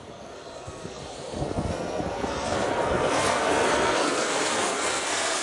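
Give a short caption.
Radio-controlled model jet's turbine engine whining, its pitch rising.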